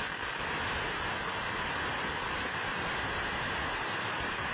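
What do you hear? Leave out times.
Ground fountain firework spraying sparks with a loud, steady hiss.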